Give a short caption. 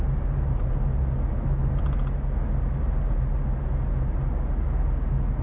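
Car driving at a steady speed: a continuous low drone of engine and tyre noise.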